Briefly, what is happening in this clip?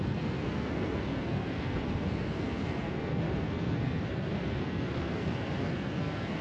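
Small surf washing onto a sandy beach, a steady rushing noise, with wind on the microphone.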